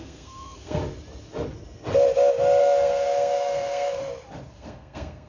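Porter narrow-gauge steam locomotive: a few separate exhaust chuffs, then its steam whistle blows one long blast of about two seconds, the loudest sound. Quicker chuffs follow as it moves off.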